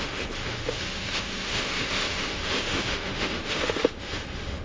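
Plastic bag rustling and crinkling as it is handled, with a sharp click about four seconds in; the rustling stops just before the end.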